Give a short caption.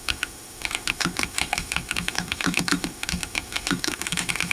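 Fast typing on an Asus ROG Azoth mechanical keyboard fitted with factory-lubed ROG NX Red linear switches: dense runs of keystrokes broken by a few short pauses.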